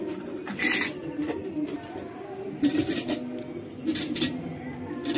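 Several short bursts of metallic clinking and rattling, like steel household utensils being handled, about four in all, with a faint low murmur between them.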